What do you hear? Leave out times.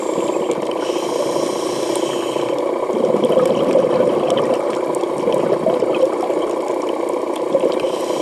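Scuba diver's regulator breathing underwater.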